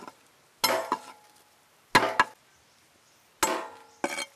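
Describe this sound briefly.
Cleaver chopping on a wooden cutting board.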